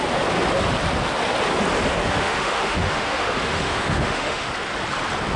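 Rushing white water of a river rapid around an inflatable raft, with wind buffeting the microphone in low thumps.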